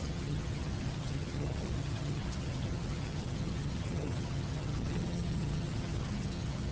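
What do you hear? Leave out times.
Steady rain, an even hiss.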